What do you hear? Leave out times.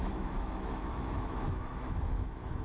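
East Midlands Railway Class 170 Turbostar diesel multiple unit pulling away from the platform, its diesel engines running steadily under power with wheel and rail noise.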